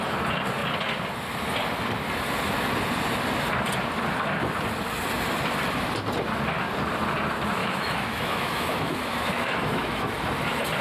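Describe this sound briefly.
Heavy demolition machinery at work: an excavator's engine running steadily under frequent irregular knocks and clatter of rubble being broken and moved.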